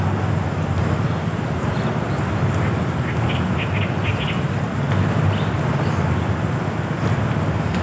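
Insects droning steadily on one high pitch over a faint low rumble.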